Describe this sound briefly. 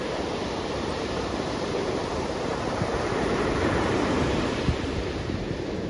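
Ocean surf.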